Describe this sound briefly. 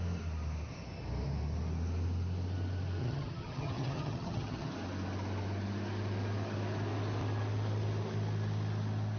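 US Army tracked armoured vehicles, among them an M1 Abrams tank with its gas-turbine engine, driving past with engines running in a steady low drone. A high whine glides up and down above the drone.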